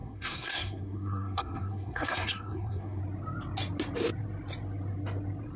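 A few short clinks and clatters of ingredients and hands against a stainless steel mixer-grinder jar, the loudest about half a second in and one and a half seconds in, with more near the middle, over a faint low hum.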